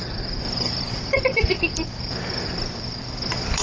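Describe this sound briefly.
Insects chirring steadily in a grassy field.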